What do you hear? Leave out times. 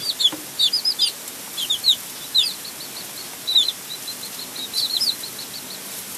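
Young chicks peeping.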